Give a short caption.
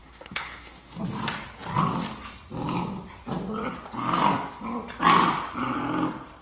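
Great Dane growling in play during a tug of war over a plush toy.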